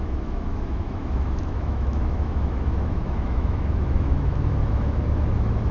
Liachaŭka, Minsk, Belarus - street and leaves